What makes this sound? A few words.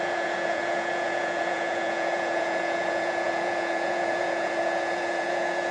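hot-air blower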